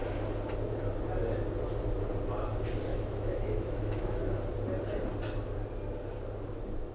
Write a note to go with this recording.
train stop in Hamm after some chaos. it seems difficult to reach Berlin today, due to storms and flood damage. here, we are waiting for a train driver... (SONY PCM D50)